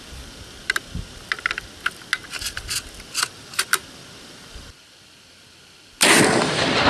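Scattered small metallic clicks from handling the rifle's action. Then, after a second of dead silence, a single sudden shot from a Marlin 1895CB lever-action rifle in .45-70, about two-thirds of the way in. Its report rolls on as a long, loud echo off the canyon walls.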